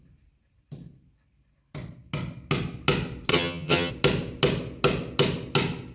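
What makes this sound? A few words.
hammer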